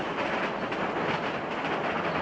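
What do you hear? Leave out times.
Shot-blasting machine running loud and steady, a rumbling metallic clatter with a constant high whine. It is loading and tumbling a batch of cast-metal auto parts.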